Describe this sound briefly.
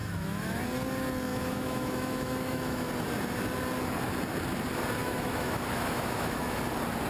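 Snowmobile engine running at trail speed.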